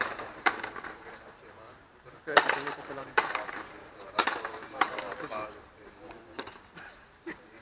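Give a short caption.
Frontenis rally: the ball cracking off the rackets and smacking against the frontón wall and floor in quick sharp hits, with a short ringing echo after each. The hits come in several bursts of exchanges with short pauses between them.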